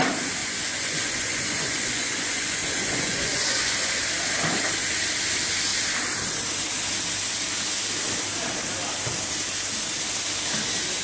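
Automated laser welding machine at work on a pillow plate panel: a steady, even hiss, with a short knock at the very start.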